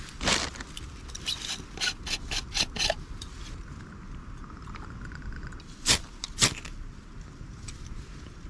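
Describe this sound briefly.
Metal clinks and taps as a brass spirit burner, a metal stove stand and a pot are handled and fitted together.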